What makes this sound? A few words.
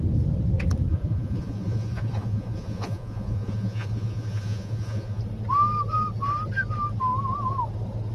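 car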